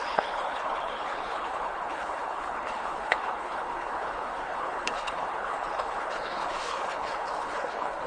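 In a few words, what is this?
croquet mallet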